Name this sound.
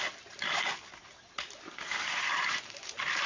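trowel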